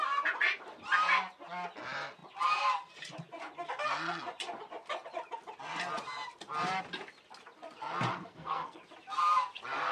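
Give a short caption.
A flock of chickens clucking continuously, many short overlapping calls, with geese calling among them.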